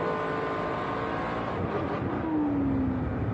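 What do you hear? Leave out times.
Dragster engine heard from on board: a deep steady drone at the starting line.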